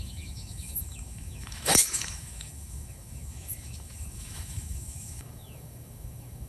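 Golf driver striking a teed-up ball on a tee shot: one sharp crack about one and a half seconds in, over a steady low background rumble.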